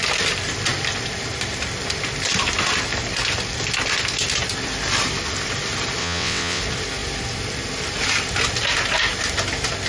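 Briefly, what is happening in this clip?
Kimchi-and-tofu broth heating in a frying pan on a gas stove. A steady hiss runs under it.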